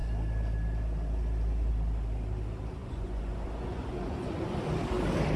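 Tourist road train's engine running with a steady low rumble as it rolls along the street, with a rushing noise swelling near the end.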